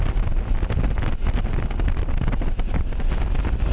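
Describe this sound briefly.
Wind rushing over the microphone of a moving motorcycle: a steady low rumble with the motorcycle's engine and road noise beneath it.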